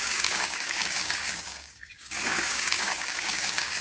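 Cold water poured from a pot over a person's head and body, splashing down onto the snowy ground. It comes as two pours of about two seconds each, with a short break between them.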